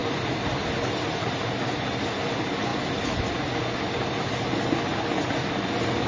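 Steady room background noise: an even, unbroken hiss.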